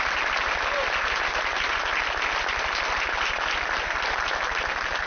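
Audience applauding steadily, a dense patter of many hands clapping that eases off slightly near the end.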